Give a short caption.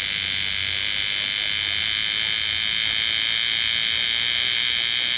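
Bear cicada (kumazemi, Cryptotympana facialis) singing.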